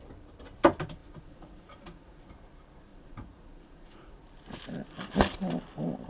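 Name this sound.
pigeon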